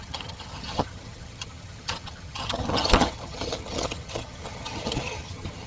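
RC rock crawler's tires crunching and scraping over sandstone and grit, with scattered small clicks as it crawls over the ledge.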